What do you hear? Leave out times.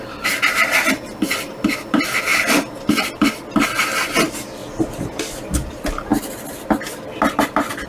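Wooden pencil scratching on graph paper, in short bursts of writing and drawing strokes with pauses between them.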